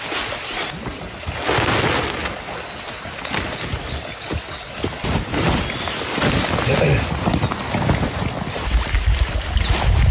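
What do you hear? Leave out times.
Nylon tent fabric and stuff sack rustling and crinkling as camping gear is packed by hand.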